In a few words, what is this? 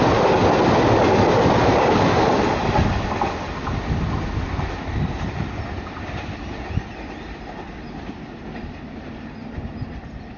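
passing train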